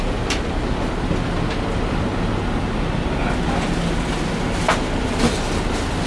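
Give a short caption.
Streetcar's nose-suspended traction motors humming with a low rumble as it pulls away along the track.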